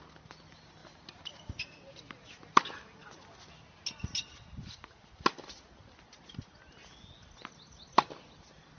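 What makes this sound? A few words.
tennis racket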